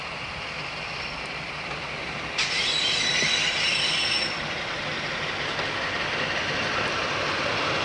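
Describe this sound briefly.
Class 52 'Western' diesel-hydraulic locomotive, with its twin Maybach MD655 engines, growing louder as it approaches.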